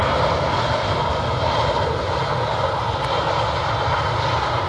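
Jet engines of an Airbus A319 airliner rolling out on the runway just after landing: a steady, even engine noise.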